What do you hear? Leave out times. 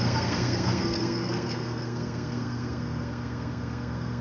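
1984 Kenmore microwave oven running with a steady electrical hum while a Resolve stain stick burns inside.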